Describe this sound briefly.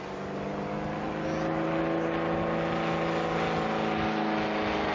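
Extra 300L aerobatic plane's six-cylinder Lycoming piston engine and three-blade propeller droning under power as it pulls out of a dive and flies past.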